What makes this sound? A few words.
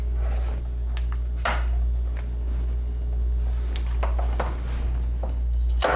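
whiteboard marker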